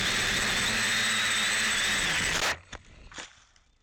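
Bat Bone V-tail quadcopter's motors and propellers whining loudly and steadily, heard through its onboard camera's microphone. About two and a half seconds in, the motors cut off suddenly, followed by two light knocks and rustling as the craft comes down in the grass.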